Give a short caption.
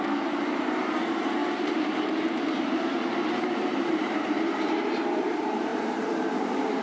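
A pack of Legends race cars running flat out together, their engines making a steady, dense drone. Several engine pitches slowly shift against one another as the cars run in traffic.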